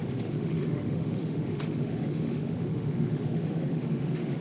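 Steady low rumble of an Airbus A330 airliner heard from inside the cabin as it taxis after landing, with a few faint clicks.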